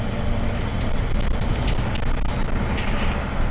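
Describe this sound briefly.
Mercedes-Benz Citaro C2 city bus running: a steady low engine hum under a broad rushing noise.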